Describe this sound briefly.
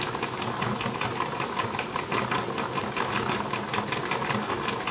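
Meccano 3,125:1 reduction gearbox turned fast by hand at its input: brass pinions meshing with large gear wheels in a steady, dense clatter of ticks with a thin steady whine. At this ratio, many turns of the input move the output shaft only a fraction of a turn.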